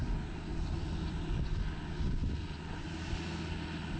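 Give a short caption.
Diesel engine of a Kubota mini excavator running steadily while it works an aquatic vegetation rake through an irrigation canal, with wind buffeting the microphone.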